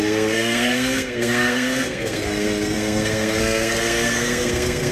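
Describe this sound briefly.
Small dirt bike's engine running at low revs.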